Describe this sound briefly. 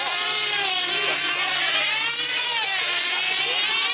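Several F2C team-race model aircraft engines, 2.5 cc diesels, running flat out with a high whine. Their pitch wavers up and down in overlapping waves as the models circle on their control lines.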